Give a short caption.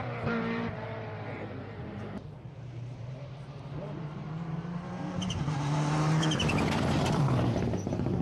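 Two rally cars race past one after the other. Each accelerates hard, its engine pitch climbing through the gears and dropping at each shift.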